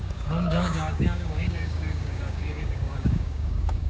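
Car engine and road noise heard from inside the cabin as the car moves slowly over rough ground, a steady low drone with a couple of soft thumps, about a second in and again near the end.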